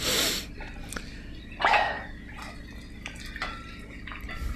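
Butter frying in a cast-iron skillet with scattered small pops and crackles, and two short rasping bursts: one right at the start, one about two seconds in.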